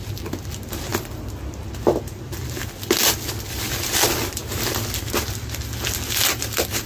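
Plastic bags of dried foodstuffs being handled and shifted, crinkling in a few sharp crackles, the loudest about two, three, four and six and a half seconds in, over a low steady hum.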